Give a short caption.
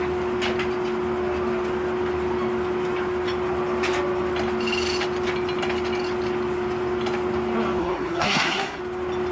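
Circle sawmill running idle between cuts: the blade and its drive give a steady, even hum with no change in pitch.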